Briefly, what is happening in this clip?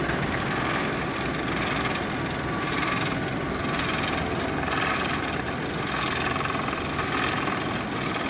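Road construction machine running loud and steady, its engine and mechanism giving a continuous mechanical clatter with a steady hum.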